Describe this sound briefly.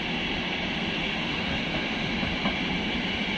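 Electric locomotive hauling a regional train through the station.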